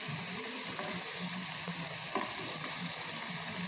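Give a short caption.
Kefta (spiced ground-meat) patties frying in shallow oil in a pan, a steady sizzle. Scattered sharp clicks come as a spoon and spatula turn the patties.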